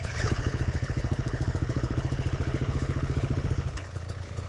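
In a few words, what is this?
motorcycle engine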